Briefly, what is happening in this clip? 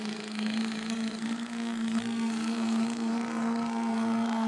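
Chevrolet Silverado 2500HD's Duramax turbodiesel V8 at full throttle, pulling a weight-transfer sled.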